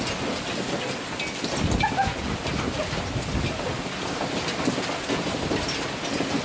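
Hailstorm: hailstones falling steadily on gravel, block walls and plants, a dense run of small sharp ticks over a constant hiss. A brief low rumble comes about two seconds in.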